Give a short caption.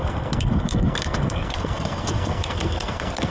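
Irregular clicking and knocking of hand tools and plastic parts as the small bolts holding a jet ski's gauge cluster are undone.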